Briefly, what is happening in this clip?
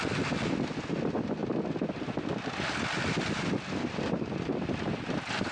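Piper Cub taildragger touching down and rolling out on a grass strip: its engine running at low power under rushing wind noise, with the airframe and landing gear rattling over the rough turf. The rushing noise swells a few times.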